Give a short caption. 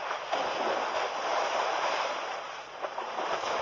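African elephants splashing and churning the water as they bathe in a muddy waterhole.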